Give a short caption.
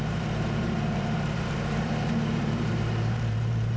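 Engine of a commercial riding mower running steadily with the cutting deck mowing grass.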